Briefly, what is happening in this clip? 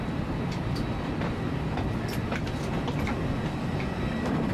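Steady hum inside a parked Airbus A321's cabin, with scattered short clicks and knocks of passengers and bags moving along the aisle.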